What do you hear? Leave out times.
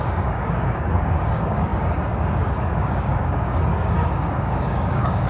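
Waterfowl on a lake calling with occasional honks, over a steady low rumble that is the loudest sound throughout.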